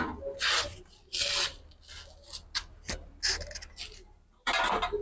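Hand-work noises on a small generator engine: short metal scrapes and rubs from a wrench, a single sharp click about three seconds in, then a cloth rag rustling against the hot exhaust near the end. The engine is not running.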